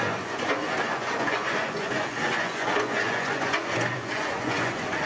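A long metal paddle stirring and scraping a large pot of mutton curry over a wood fire, against a steady hiss.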